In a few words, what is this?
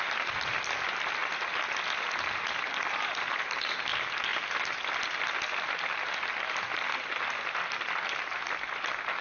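applause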